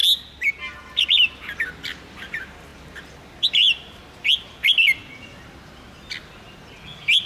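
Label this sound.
bulbul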